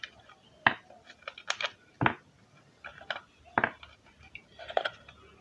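Scattered small clicks and taps as a plastic gearbox housing is handled and its small steel screws are taken out and set down, about half a dozen separate faint clicks with quiet between them.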